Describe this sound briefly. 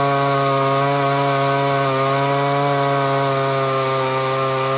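Gasoline chainsaw mounted in an Alaskan chainsaw mill running at high revs as it rips lengthwise through a log.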